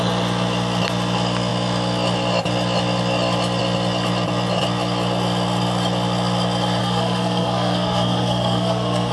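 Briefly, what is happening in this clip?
Microwave oven running: a steady electrical hum from the transformer and fan.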